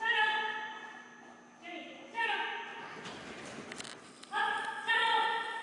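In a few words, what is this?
dog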